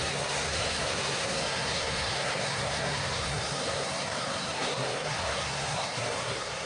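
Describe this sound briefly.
Engines of street-sweeping machines running, with the steady hiss of rotating sweeper brushes, changing abruptly several times.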